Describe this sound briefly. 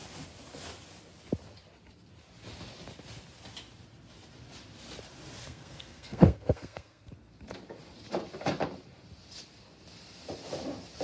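Rustling and handling noises of a bag and objects being gathered from under a Christmas tree, with scattered light knocks and footsteps.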